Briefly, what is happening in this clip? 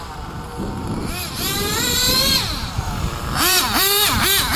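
Kyosho GT2 radio-controlled car driven up and down the street, its motor revving with pitch rising and falling. It is loudest in a few close passes.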